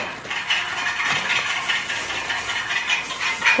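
Thin plastic grocery bag rustling and crinkling as it is handled, in a quick irregular run of small crackles.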